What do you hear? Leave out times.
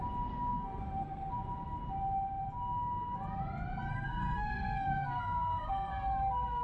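Japanese ambulance siren sounding its two-tone hi-lo "pee-po" call, alternating steadily between a higher and a lower pitch, over the rumble of street traffic.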